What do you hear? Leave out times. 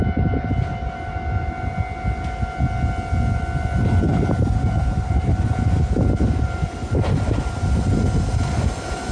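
Keisei 3000-series electric commuter train passing through a station without stopping: a low rumble as it approaches.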